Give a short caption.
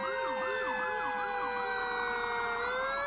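Several fire truck sirens sounding at once as the engines pass.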